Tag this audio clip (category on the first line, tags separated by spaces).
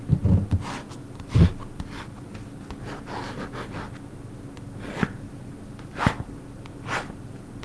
Sound effects > Objects / House appliances
writing notebook pen